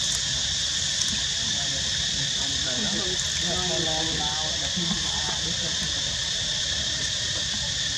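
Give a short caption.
A steady, high-pitched chorus of insects droning without a break, with faint distant voices under it.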